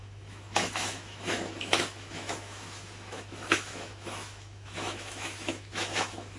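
Rustling and crinkling of a folded pop-up play tent's fabric as it is pressed into a bundle and bound with a rubber band, in irregular bursts with a few sharper crackles. A steady low hum runs underneath.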